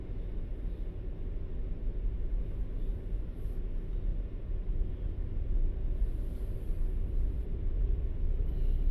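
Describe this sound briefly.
A car driving, with a steady low rumble of engine and road noise heard inside the cabin.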